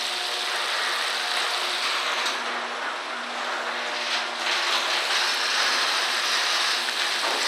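Breaded crappie deep-frying in hot peanut oil, a steady dense sizzle, with a faint steady low hum underneath.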